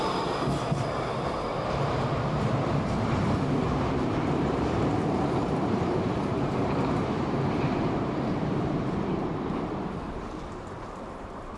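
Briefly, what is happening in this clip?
Tram door warning: a steady tone.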